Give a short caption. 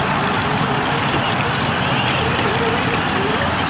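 Steady rush of water with the electric motor of a Traxxas TRX-4 Sport RC rock crawler humming and shifting in pitch as it wades and crawls through a shallow stream.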